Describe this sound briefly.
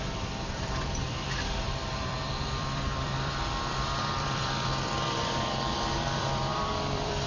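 Road traffic.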